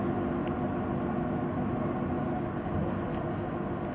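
Low steady room hum with a few faint ticks and rustles from a metal crochet hook and cotton yarn being worked into puff stitches.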